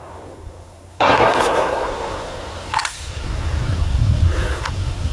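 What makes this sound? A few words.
rifle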